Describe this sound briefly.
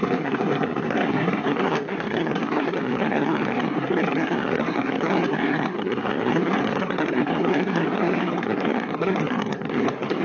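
Fireworks finale barrage: aerial shells bursting in rapid succession, so many overlapping bangs that they merge into one continuous rumble.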